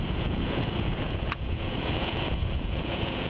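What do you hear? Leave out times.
Homemade mud-motor (surface-drive outboard) engine running steadily under way on a boat.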